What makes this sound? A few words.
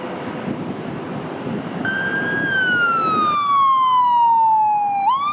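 siren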